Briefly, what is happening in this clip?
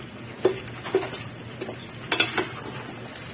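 Wooden spatula knocking and scraping against a stainless steel pot while vegetables are stirred and tossed: irregular sharp clicks, about seven, at uneven intervals.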